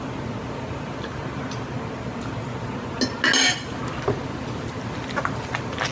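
A metal fork clinking and scraping on a plate, with one louder clatter of cutlery on the plate about halfway through. Near the end, sharp clicks and crinkles as a plastic water bottle's cap is twisted open.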